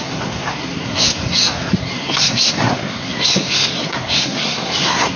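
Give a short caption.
Birds chirping on and off.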